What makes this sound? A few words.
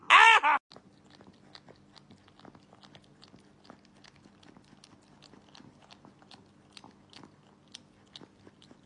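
dog chewing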